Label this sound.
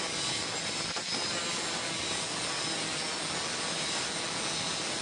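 angle grinder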